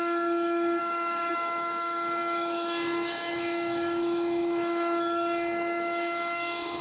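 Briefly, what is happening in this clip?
Table-mounted router running at speed with a steady high whine while MDF pieces are fed by hand across it and shaped.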